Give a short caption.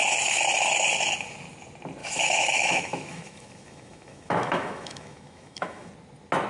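DeLonghi EC145 espresso machine in use: clicks and knocks.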